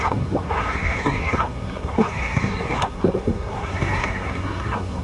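Spinning fishing reel being cranked, its gears whirring faintly in short spells, with brief thin squeaks over a low steady hum.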